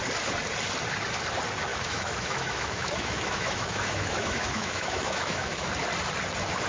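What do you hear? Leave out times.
Floodwater rushing and splashing across a street while motorcycles and a car drive through it, their engines running.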